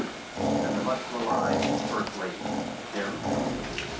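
A dog making soft, low whining and grumbling sounds in short bouts, with muffled voices in the background.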